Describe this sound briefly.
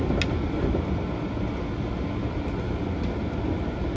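JR 205-series electric train running along the track, heard from inside the cab.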